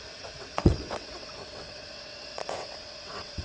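A single dull thump about half a second in, then a few faint clicks and rustles, over a steady low electrical hum.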